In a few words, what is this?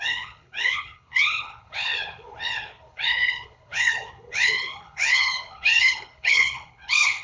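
puppy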